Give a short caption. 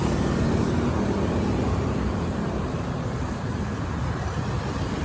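Steady street traffic noise: motor scooters and cars running along the road.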